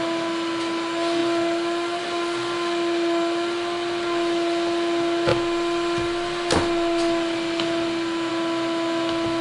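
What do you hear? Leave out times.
A machine runs with a steady, even-pitched hum, with a few clicks and knocks from hand work on the engine.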